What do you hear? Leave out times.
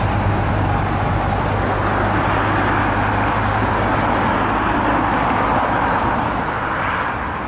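ATR 72 twin-turboprop airliner at take-off power.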